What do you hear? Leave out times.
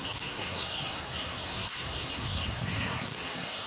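Fish being scaled by scraping it against a boti, the upright blade of a Bengali fish-cutting block.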